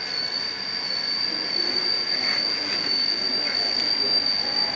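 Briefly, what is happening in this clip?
A steady, high-pitched insect trill that goes on unbroken, with faint soft rustling beneath it.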